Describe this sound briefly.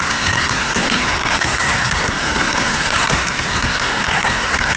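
HO-scale model E5-series Shinkansen train running past on sectional track.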